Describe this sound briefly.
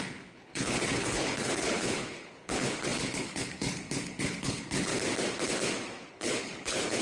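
Consumer firework cake boxes firing: a dense, continuous barrage of crackling shots.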